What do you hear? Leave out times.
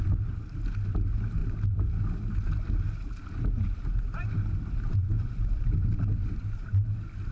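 Water rushing and splashing along the hull of a six-person outrigger canoe under way, with paddle blades splashing into the water, heard from a microphone close to the water line. A heavy, steady low rumble of water and wind buffeting the microphone dominates.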